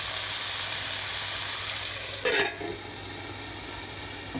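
Bamboo shoots and chicken sizzling as they are stir-fried in a pan. About two and a half seconds in, a metal lid is set on the pan with one sharp clank, and the sizzle goes on quieter under the lid.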